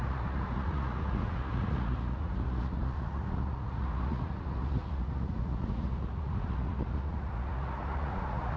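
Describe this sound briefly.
Car driving on a main road.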